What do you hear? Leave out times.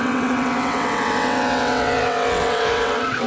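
Toyota Corolla's swapped-in 3S-GE four-cylinder engine held at high revs during a burnout, the rear tyres spinning and squealing.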